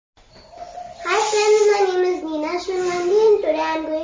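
A young girl speaking, her voice starting about a second in.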